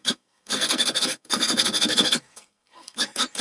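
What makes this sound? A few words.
metal file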